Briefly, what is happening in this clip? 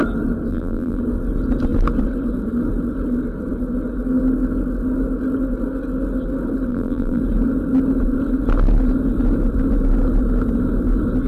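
Wind rushing over the camera microphone and mountain-bike tyres rumbling on the road during a fast descent, with scattered clicks and rattles from bumps.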